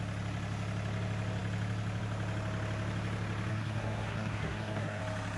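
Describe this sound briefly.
New Holland 4710 tractor's three-cylinder diesel engine running under load in deep paddy mud, its pitch and level stepping up and falling back several times as the throttle is opened and eased.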